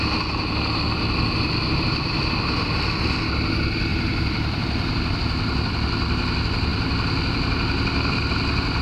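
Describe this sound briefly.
Bandit Beast 3680 horizontal grinder running steadily under load, its diesel engine and grinding rotor chewing logs into wood chips, with a steady high whine over a low rumble.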